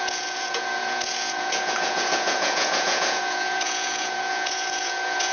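Electric arc welding: the arc crackling and hissing in uneven stretches as the brush elements are tack-welded to the steel body, over a steady hum.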